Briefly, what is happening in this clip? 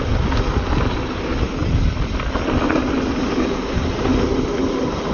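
Mountain bike ridden at speed: wind rushing over the camera microphone over the rumble of the tyres rolling on the trail.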